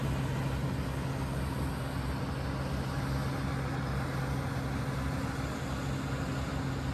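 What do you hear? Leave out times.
Bizon Rekord Z058 combine harvester at work in the field: its diesel engine running under steady load with the rushing noise of the cutting and threshing machinery.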